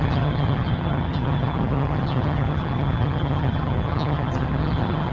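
Steady low rumble of outdoor urban ambience, with a faint steady high hum and a scattering of faint short high chirps.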